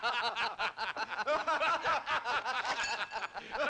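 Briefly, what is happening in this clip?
Several men laughing heartily together, overlapping voices in repeated bursts.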